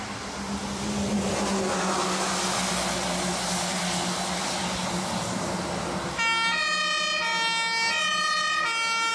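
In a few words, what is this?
siren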